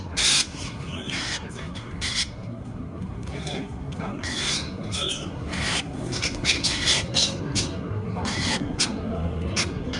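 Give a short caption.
A flock of rainbow lorikeets squawking, giving many short, harsh screeches in quick succession throughout.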